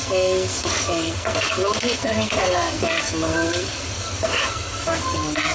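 A metal spoon scraping and stirring food that is sizzling in a nonstick frying pan, with repeated scrapes over a steady frying hiss.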